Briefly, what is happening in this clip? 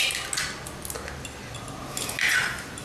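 Two eggs cracked open into a bowl, with scattered separate clicks and taps of shell.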